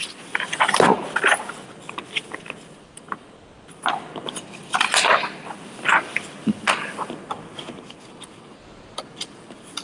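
Desk handling noises: scattered small clicks and knocks, the loudest about a second in, with a cluster around the middle and then sparse light ticks.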